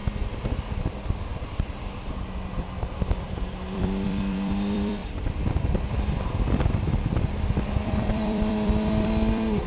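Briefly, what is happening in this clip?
VW Fun Cup race car's engine under load, heard onboard.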